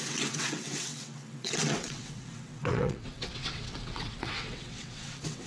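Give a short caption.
Cardboard shipping box being cut open and unpacked by hand: scraping, rustling and clicking cardboard.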